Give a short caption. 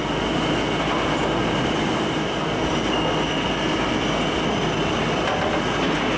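Shot-blasting machine running loud and steady, a rumbling metallic clatter with a constant high whine. It is loading and tumbling a batch of cast-metal auto parts.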